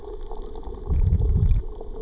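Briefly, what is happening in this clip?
Muffled underwater sound recorded by a submerged camera: a steady wash of water noise with scattered small clicks and a couple of brief low thumps.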